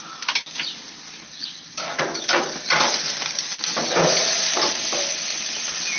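A thick bone-in steak being handled and flipped with tongs on a hot gas-grill grate: a few short scrapes and knocks, the loudest about three and a half seconds in as it is turned over, then a steady sizzle as the raw side meets the grate.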